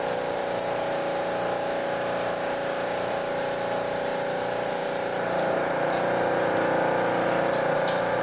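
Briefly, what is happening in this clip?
Paint spraying equipment running while metal test pieces are sprayed, one of them electrostatically: a steady motor hum with a hiss of air and paint spray.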